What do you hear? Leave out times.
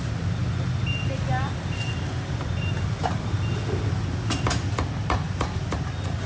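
Meat cleaver chopping roast pork on a thick round wooden chopping block.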